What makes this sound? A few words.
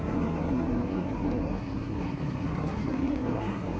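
motorcycle engine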